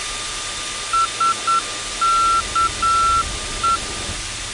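Beeps of a single high tone in a Morse-code pattern, three short, then long, short, long, short, over a faint steady hum in the F/A-18 Super Hornet's cockpit audio: typical of a radio navigation beacon's Morse identifier coming through the intercom.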